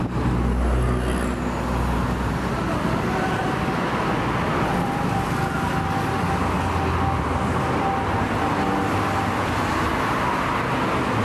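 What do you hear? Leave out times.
Steady road traffic noise from cars and motorbikes on a busy city street, a continuous rumble without a break.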